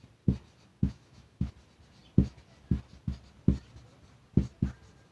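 Marker pen writing words on a white sheet: an uneven run of short scratchy strokes, about two a second, as each letter is drawn.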